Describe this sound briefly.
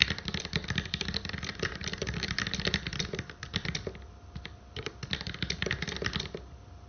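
Typing on a mechanical keyboard with lubed Kailh BOX Black linear switches in a steel plate and PBT Cherry-profile keycaps.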